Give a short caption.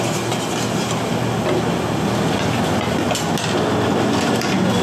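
Metal ladle and perforated strainer clinking and scraping against steel pots and a porcelain plate, in scattered sharp clinks over a steady background hiss and hum.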